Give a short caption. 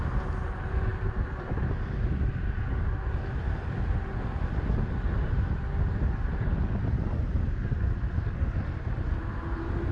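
Electric mountain bike riding down a paved road: wind rushing over the camera microphone and tyres rolling on asphalt, with a thin whine that slowly rises and falls in pitch.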